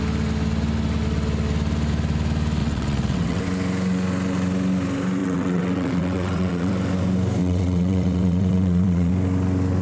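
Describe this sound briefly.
Briggs & Stratton four-stroke engine on a Lawn-Boy commercial push mower running steadily.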